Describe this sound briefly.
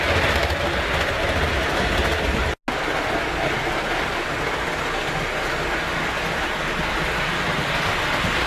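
HO-scale Proto 2000 EMD GP30 model locomotive with onboard sound running on the layout with its commuter cars: a steady hiss of wheels rolling on track, mixed with the model's diesel sounds.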